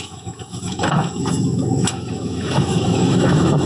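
People moving about and climbing into the seats of a small car, a Mazda Miata, with several knocks and thumps against the car's door and body over a steady low hum. The sharpest knock comes about a second in, and others follow near the end.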